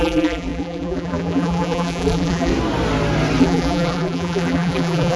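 Dirt-track stock car engines running on the oval, their pitch rising and falling as they rev.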